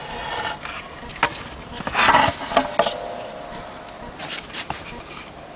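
Handling noise from an old wooden chord zither being turned over and moved: rubbing and a few sharp knocks, loudest between one and a half and two and a half seconds in, one knock followed by a short ringing tone.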